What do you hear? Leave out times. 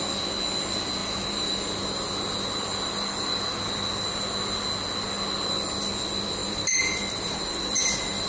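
Blown-film plastic extrusion machine running: a steady mechanical drone with a constant high whine and a low hum.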